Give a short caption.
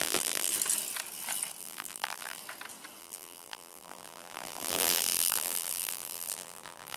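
Mountain bike going by on a dirt forest trail: knobby tyres rolling and skidding on loose dirt in four loud swells, with sharp clicks and knocks from the bike and the trail.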